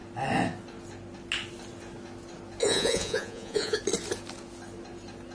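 A short cough, then a few sharp crackles and taps from hands handling and folding paper, the loudest cluster about two and a half seconds in.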